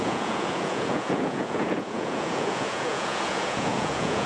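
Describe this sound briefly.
Jet engines of an Embraer ERJ-145-family regional jet on approach, growing louder as it comes closer. The engine sound is mixed with gusting wind and rain hitting an umbrella held over the microphone.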